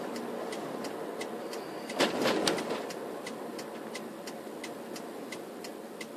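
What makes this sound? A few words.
car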